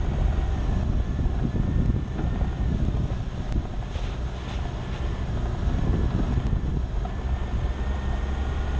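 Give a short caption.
A 4x4 driving over a dirt track, heard from a camera on its hood: a steady low rumble of the vehicle and wind on the microphone, with a faint whine that wavers up and down.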